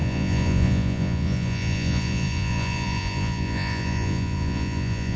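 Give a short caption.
Freight cars of a BNSF mixed freight train rolling past at a grade crossing: a continuous low rumble of wheels on rail with high-pitched wheel squeal coming and going.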